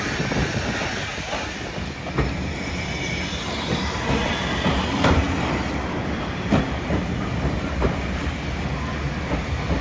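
Ride noise of a heritage railway carriage under way, heard from on board: a steady rumble of wheels on rails with a few irregular clicks as the wheels pass over rail joints.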